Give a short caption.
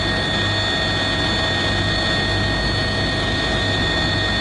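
Steady helicopter noise heard from on board the aircraft: a low, pulsing rotor beat under a constant turbine whine.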